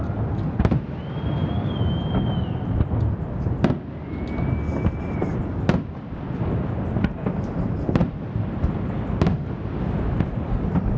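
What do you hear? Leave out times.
Fireworks.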